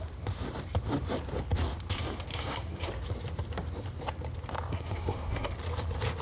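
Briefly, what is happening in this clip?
Gloved hands pressing and smoothing creped flexible flashing tape around a round vent pipe on housewrap: faint, irregular crinkling, rustling and small scrapes of the tape and wrap, over a low steady hum.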